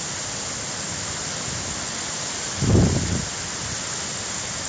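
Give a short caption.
Heavy downpour hissing steadily. Several short low rumbles of wind gusting on the microphone come through it.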